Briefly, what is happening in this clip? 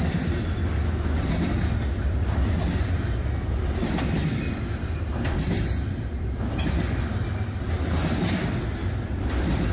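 Doublestack container train's well cars rolling past: a steady rumble of steel wheels on rail, with a regular clicking as the wheels cross rail joints.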